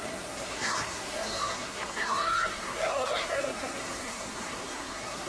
Český Krumlov, Tschechische Republik, Baustelle & kenternde Boote - baustelle & kenternde boote
Český Krumlov, Baustelle & kenternde Boote
Český Krumlov, Czech Republic